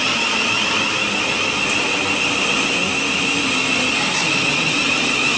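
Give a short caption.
Thameslink Class 700 electric multiple unit running past the platform: steady rumble of wheels on the rails under a high electric traction whine that slowly falls in pitch.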